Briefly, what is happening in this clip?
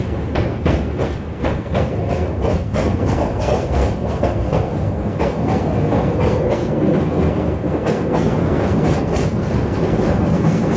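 Passenger train running at speed, heard from an open coach door: a steady rumble with a rapid, irregular clickety-clack of wheels over rail joints.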